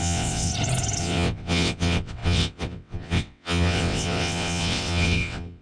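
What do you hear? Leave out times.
Handheld power drill boring a hole down through a garden cart's metal frame and steering axle, the motor whining in repeated spurts that stop and start many times as the bit works through the metal.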